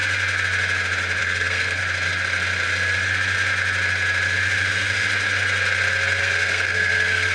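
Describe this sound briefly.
Vintage John Deere 440 superstock snowmobile's two-stroke engine idling steadily.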